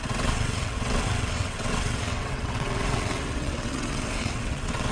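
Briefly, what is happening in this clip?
Small air-cooled single-cylinder motorcycle engine running steadily, heard close up at the cylinder. It runs smoothly now that the loose nut behind its knocking noise has been retightened.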